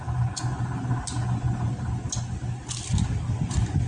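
Close-up eating sounds of crispy deep-fried pork belly (lechon kawali) being chewed: wet mouth sounds with short crackling crunches every second or so, the loudest just after three seconds in, over a steady low hum.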